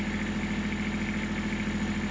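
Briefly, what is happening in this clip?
Tractor engine running steadily at a constant speed.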